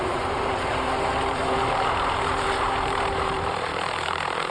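Small helicopter flying overhead: steady engine and rotor noise with a few held tones, its low rumble dropping away near the end.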